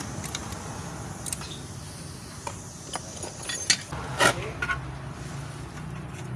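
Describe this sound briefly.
Metal clicking and clinking of hand tools working on the lower control arm bolts.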